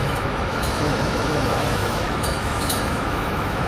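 Steady background din of an indoor food hall, with a few faint clinks of a metal serving spoon against stainless-steel buffet trays.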